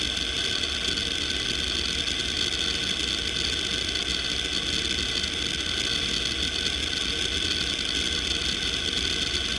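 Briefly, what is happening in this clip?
Fujitsu MBA3300RC 15,000 rpm SAS hard drive running a random seek test: a dense, rapid, continuous chatter of head-actuator seeks over the steady high whine of the spindle.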